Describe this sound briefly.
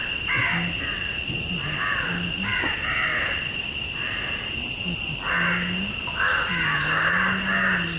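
Forest ambience: a steady high-pitched insect drone, with short bird calls repeated in clusters over it.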